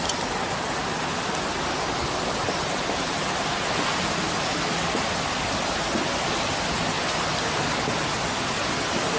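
Steady hiss of outdoor background noise, with a few faint clicks.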